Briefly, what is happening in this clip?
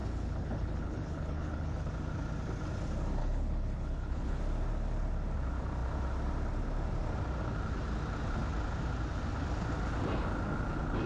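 Steady low rumble of a vehicle travelling along a road, with engine and tyre noise.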